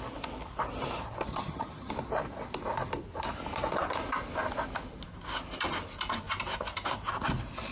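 Hands working a cable pass-through into a 3D-printed PETG plastic enclosure: a scatter of small clicks, taps and plastic rubbing and scraping.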